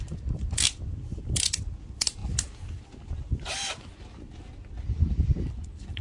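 Scattered sharp clicks and knocks, with a short rattling burst about three and a half seconds in, from tools and the flexible plastic mould wall being handled while screwing the wall down with a cordless drill is set up. A low rumble runs underneath.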